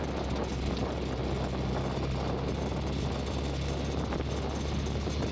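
Off-road buggy engine running steadily as it drives along a dirt trail, heard from on board under a steady rush of wind and trail noise.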